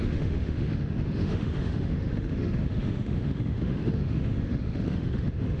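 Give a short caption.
Wind buffeting the microphone of a camera on a Honda NC750X motorcycle riding at speed, a steady low rumble with the bike's engine and tyre noise underneath.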